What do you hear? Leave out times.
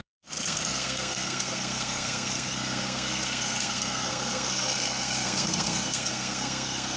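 Walk-behind brush mower's small petrol engine running steadily as it cuts through grass, with a few sharp ticks along the way.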